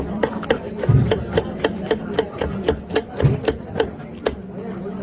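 Kitchen knife slicing a green bell pepper into strips on a wooden board: quick, even knocks of the blade on the board, about four a second, with two duller thumps about a second in and near the middle.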